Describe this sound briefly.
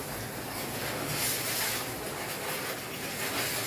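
Diesel engines of a mini excavator and a three-wheeled công nông farm truck running steadily, with several loud thuds and clatters as scoops of soil and broken brick drop into the truck's bed.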